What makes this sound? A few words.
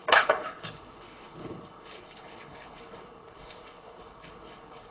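pencil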